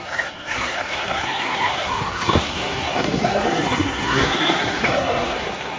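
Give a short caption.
Radio-controlled off-road cars racing on a dirt track: their motors make a whine that rises and falls quickly with the throttle, over the rough noise of tyres on loose dirt.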